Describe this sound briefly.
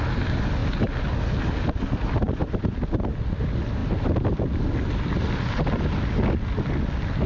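Wind buffeting the microphone over the tyre rumble of a mountain bike rolling fast on a gravel road, with the bike rattling over loose stones.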